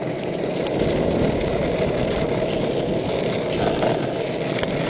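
Longboard wheels rolling over asphalt: a steady, even rumble.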